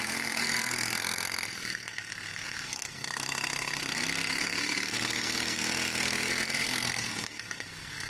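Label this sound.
racing mower engine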